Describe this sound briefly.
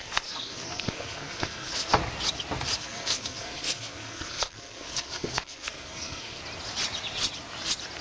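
Hand blade shears snipping through a sheep's fleece, a quick run of crisp clicks.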